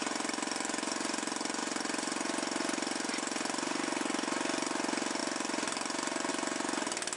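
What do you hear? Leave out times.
Mini digger's engine running steadily while the digger scrapes and levels soil, its note dipping briefly several times as the arm and bucket work.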